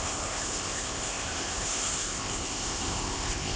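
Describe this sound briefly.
Steady rushing hiss over a low, even hum: workshop background noise with no single sound standing out.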